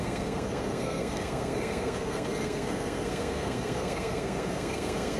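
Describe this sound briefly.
Steady running noise of a passenger train heard from on board: wheels rolling on the rails and the car's movement, continuous and loud.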